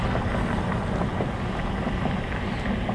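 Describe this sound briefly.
Steady low rumble of wind and water around a fishing boat.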